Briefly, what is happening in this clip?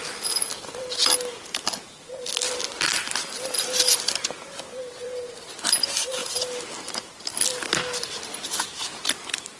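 Flint being knapped into a Clovis point: a dozen or so sharp clinks as flakes are struck or pressed off, coming one at a time at irregular intervals with short pauses between.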